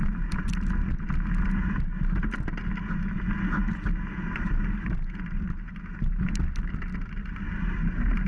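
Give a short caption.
Mountain bike rolling over dirt singletrack, heard through a camera mounted on the bike: a steady rumble of tyre and frame vibration with wind on the microphone, and many small clicks and rattles as the bike hits bumps.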